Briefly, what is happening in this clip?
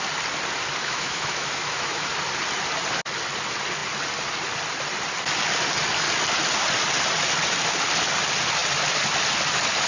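Shallow rocky creek running over stones, a steady rushing of water.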